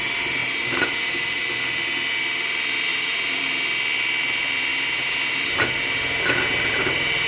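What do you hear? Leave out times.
Electric hand mixer running steadily with a whine, beating cake batter in a bowl, with a few light knocks of the beaters against the bowl.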